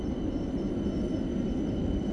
Sound effects > Vehicles
Outdoor recording of a tram at the Helsinki Päärautatieasema tram stop. Captured with a OnePlus 8 Pro using the built‑in microphone.
rail, tram, vehicle